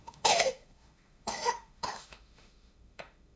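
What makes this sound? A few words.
cough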